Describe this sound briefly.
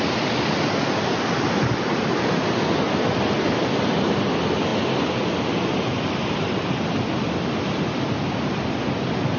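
Waterfall and river rapids rushing steadily: an even, unbroken wash of white-water noise.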